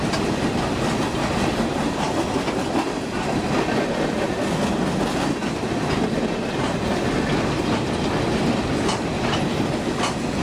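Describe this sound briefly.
Empty open-top coal hopper cars rolling past close by: a loud, steady rumble of steel wheels on rail, with scattered clicks and clatter from the wheels and cars.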